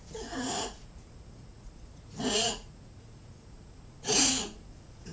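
An old dog coughing wheezily three times, short harsh coughs about two seconds apart: the cough of congestive heart failure.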